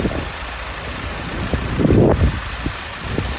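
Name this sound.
road traffic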